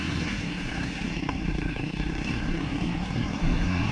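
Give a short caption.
Single-cylinder four-stroke off-road engine, heard close up from the rider's own machine.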